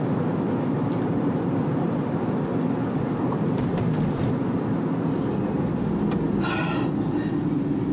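Steady low rumble of a car's engine and tyres on the road, heard from inside the moving car. About six and a half seconds in, a brief high-pitched sound rises over it.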